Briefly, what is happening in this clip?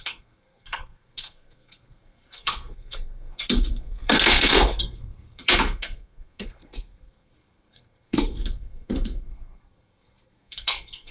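A metal 9/16-inch hand wrench clicking and tapping against nuts and engine parts.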